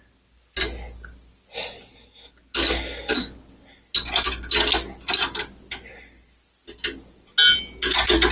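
Two 9/16-inch wrenches clicking on the jam nuts of a Gravely Model L clutch adjusting rod as the nuts are tightened against each other: a few short groups of light metal clicks with quiet gaps between.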